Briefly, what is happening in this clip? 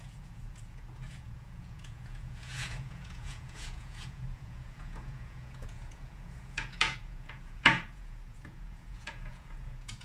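Cardboard box and clear plastic packaging being opened and handled on a table: scattered clicks, taps and crinkles, a few of them sharper snaps, over a faint steady low hum.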